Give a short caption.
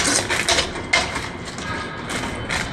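Steel spoon scraping and clinking against an aluminium kadai as chicken curry is stirred, with sharp clinks scattered through.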